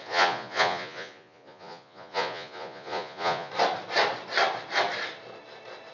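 Hand tool worked back and forth over a foam wing panel, making rasping, sawing-like strokes about two or three a second. The strokes pause briefly about a second in, then resume and fade near the end.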